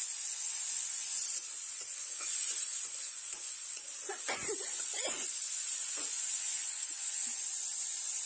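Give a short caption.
Chopped tomatoes and onions sizzling in hot oil in an iron kadhai: a steady, loud hiss.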